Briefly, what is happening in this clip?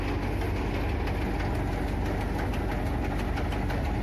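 Red Mahindra tractor's diesel engine running steadily under load, driving a groundnut thresher.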